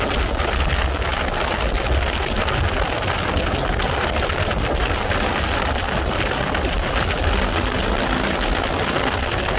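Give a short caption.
Steady wind buffeting the microphone, with engine and road noise underneath, from a vehicle cruising at highway speed.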